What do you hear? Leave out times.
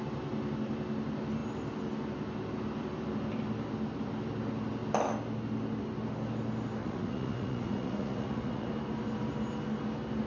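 A steady low mechanical hum.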